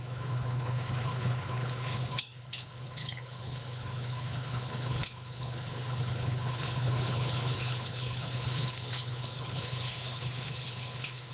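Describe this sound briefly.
Prawns sizzling on a hot teppanyaki iron griddle, with occasional clicks and scrapes of the chef's metal spatula and knife on the plate, over a steady low hum.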